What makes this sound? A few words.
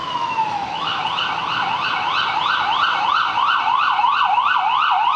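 siren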